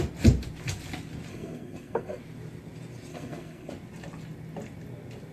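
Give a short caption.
Kitchen handling sounds: a few knocks and clatters of cookware at the stove.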